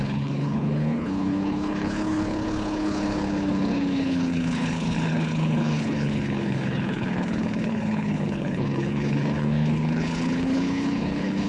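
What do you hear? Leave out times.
Diesel engine of an old Ford mixer truck running on starting fluid sprayed into its air intake, revved hard up and down in slow swells.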